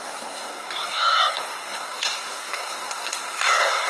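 Sounds of a youth softball game: a girl's high-pitched shout about a second in, then a single sharp crack a little after two seconds, and near the end a louder hard knock, the loudest sound here, as play breaks loose at home plate.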